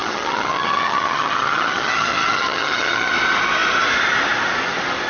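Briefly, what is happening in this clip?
Spectators cheering and shouting for the swimmers.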